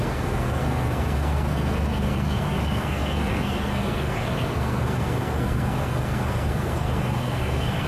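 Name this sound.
turkey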